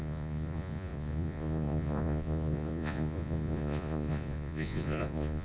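A steady low rumble of wind buffeting the microphone aboard a boat, with faint clicks and rustles as a hand stirs live crayfish in a plastic tub. There is one sharper click about halfway through.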